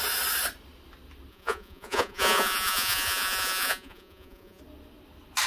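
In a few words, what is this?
power drill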